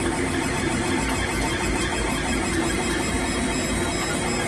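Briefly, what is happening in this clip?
Monoprice Select Mini 3D printer running mid-print: a steady whir and hiss of its fan, with the stepper motors humming and whining in slightly shifting pitches as the extruder head moves.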